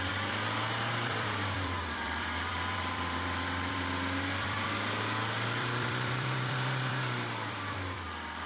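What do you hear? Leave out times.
Isuzu Elf light truck's engine being revved in a series of throttle blips.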